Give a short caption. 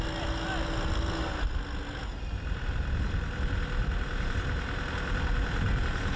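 Rice combine harvester engine running steadily.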